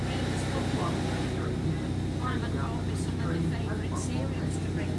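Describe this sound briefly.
Inside a Class 150 Sprinter diesel multiple unit under way: the steady drone of its underfloor Cummins diesel engine and the running noise of the train on the track, with indistinct passenger chatter in the background.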